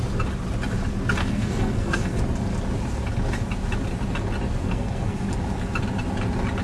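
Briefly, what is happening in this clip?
Steady low rumble of a vehicle's engine running, heard from inside the vehicle, with scattered small clicks and rattles.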